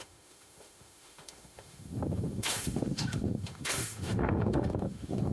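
Nail gun firing three nails into timber fence boards, three sharp cracks starting about halfway in, the last two nearly two seconds apart. Wind rumbles on the microphone under them.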